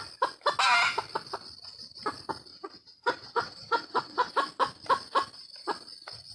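Red junglefowl clucking in quick runs of short calls, about three a second, with one louder call about half a second in. A steady high-pitched insect drone runs underneath and stops shortly before the end.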